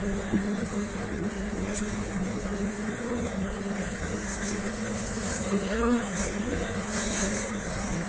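A colony of honeybees buzzing around an open hive full of comb: a steady, even hum.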